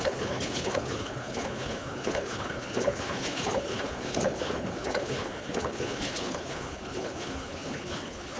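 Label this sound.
label printing press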